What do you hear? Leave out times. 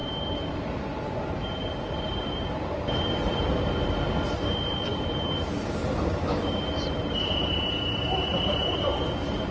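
A Madrid Metro Line 11 train stands at the platform with its doors open, its on-board equipment running. There is a steady hum.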